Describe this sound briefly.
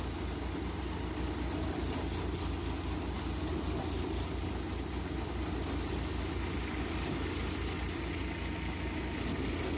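Tractor engine running steadily under load, driving a Dasmesh paddy thresher through its shaft. The threshing drum whirs as bundles of paddy are fed in, and the whole makes a continuous heavy drone with a fast low pulse.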